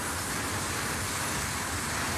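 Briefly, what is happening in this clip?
Freight train of tank cars rolling steadily past, its wheels rumbling and clattering on the rail.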